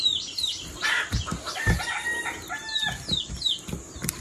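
Chickens calling: a run of short, high, falling peeps, several a second, with a longer pitched call around the middle.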